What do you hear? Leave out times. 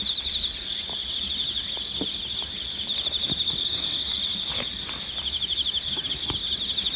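Steady insect chorus: a fast-pulsing high-pitched chirring with a slower pulsing beat above it, plus a few faint clicks.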